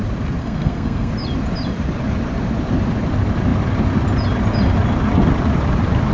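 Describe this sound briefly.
British Rail Class 101 two-car diesel multiple unit approaching and passing close by at low speed.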